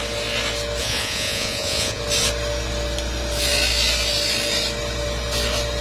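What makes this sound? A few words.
buffing wheel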